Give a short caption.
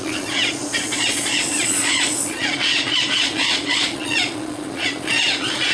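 Abaco parrots, the Bahamas race of the Cuban amazon, calling with rapid, repeated shrill squawks and squeals.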